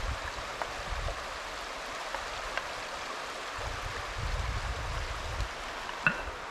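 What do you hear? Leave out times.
Steady outdoor background hiss, with low wind gusts buffeting the microphone several times and a few sharp clicks.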